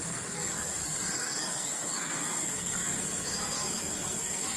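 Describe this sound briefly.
Outdoor background.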